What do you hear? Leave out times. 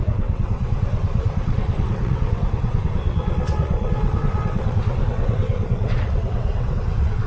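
Street traffic: motorcycle and other vehicle engines running close by, a steady low rumble with a few faint clicks and short higher tones over it.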